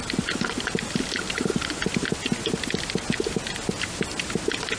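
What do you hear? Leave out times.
Underwater sound on a shallow coral reef, heard through the camera's waterproof housing.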